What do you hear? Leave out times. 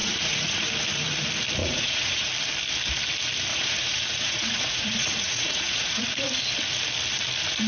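Potatoes frying in a pan: a steady, even sizzle.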